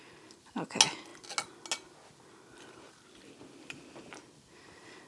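Light, scattered clinks and taps of a utensil in a bowl of fruit punch with ice, a few sharper ones between a half and two seconds in.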